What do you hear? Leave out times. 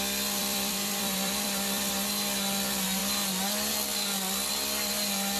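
Small gas chainsaw running at high revs while cutting into a wooden door sill.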